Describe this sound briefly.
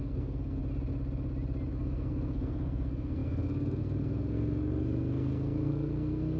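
Ducati Monster 1100 EVO's air-cooled L-twin engine running through a Termignoni exhaust while being ridden.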